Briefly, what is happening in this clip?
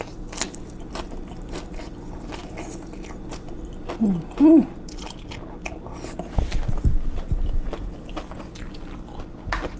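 Close-up eating sounds of noodle soup being slurped and chewed, with many small wet mouth clicks.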